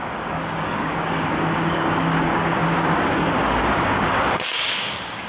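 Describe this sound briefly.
A steady rushing noise with a faint low hum swells louder.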